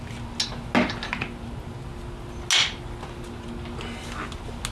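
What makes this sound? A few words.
impact driver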